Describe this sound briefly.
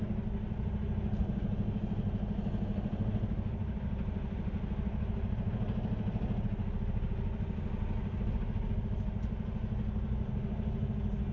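Semi truck's diesel engine running at a steady low idle, heard from inside the cab, an even drone with no revving.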